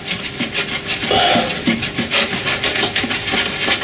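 Quick, even panting breaths, about three a second, from a man straining while bent over to work a lathe gearbox's sump plug loose.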